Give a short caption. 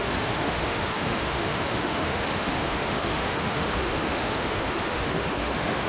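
Waterfall spilling down a rock face beside a river: a steady, even rush of water.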